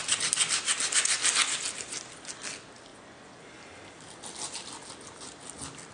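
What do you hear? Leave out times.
Serrated knife sawing through a raw chicken's rib bones along the backbone, in quick back-and-forth strokes.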